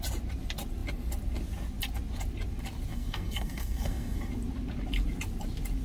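Close-up eating sounds: chewing, with many small irregular clicks, over a steady low rumble.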